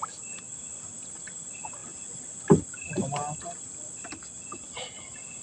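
Steady high-pitched chirring of night insects such as crickets, with a sharp knock about two and a half seconds in and a few faint clicks.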